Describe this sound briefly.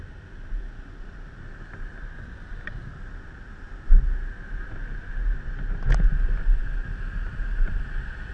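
River rapids and a small waterfall rushing steadily.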